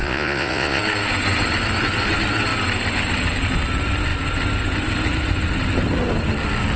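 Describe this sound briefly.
Quadcopter's electric motors and propellers buzzing, picked up by the camera on board, with several tones sliding up and down as the throttle changes, over a steady rushing noise.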